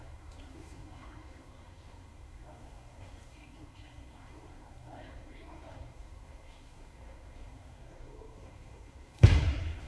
berlin, bürknerstraße: in front of radio aporee - night soccer in the street
some youngsters playing soccer at night in front of my window. they try to hit something in the tree by kicking the ball.
Berlin, Germany